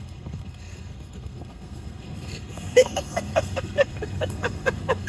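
A woman laughing in a rapid string of short 'ha' bursts for about two seconds, starting about two and a half seconds in, over a low rumble of wind on the microphone.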